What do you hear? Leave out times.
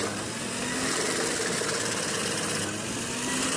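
Wood chipper running under load as it chews through logs: a dense, steady grinding and blowing noise over its engine drone. The engine note sags and climbs back several times as logs are pulled into the feed rollers.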